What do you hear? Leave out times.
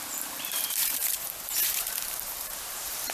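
A flat piece of wood scraping and knocking through burning logs, embers and dirt in a fire pit, in a few separate strokes.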